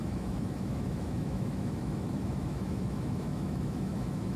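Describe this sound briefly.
Semi-truck's diesel engine and road noise heard from inside the cab at freeway speed, a steady low drone.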